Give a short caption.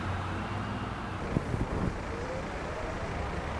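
An emergency vehicle's siren wails through street traffic.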